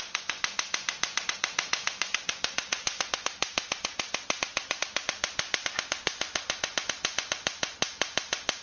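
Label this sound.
Tesla coil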